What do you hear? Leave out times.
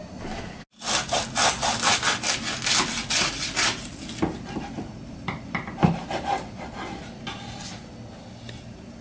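A carving knife sawing through a roast pork shoulder's crisp skin and meat on a wooden cutting board, in several bursts of rapid back-and-forth strokes with pauses between.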